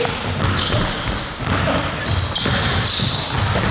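Basketballs bouncing on a gym floor during a team drill, a steady run of sharp knocks with bright high-pitched streaks between them.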